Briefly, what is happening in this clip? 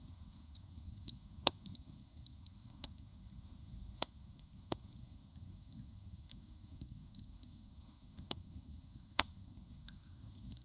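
A wooden spoon stirring coffee in a carved wooden kuksa cup, knocking now and then against the cup's wooden sides in sharp single clicks.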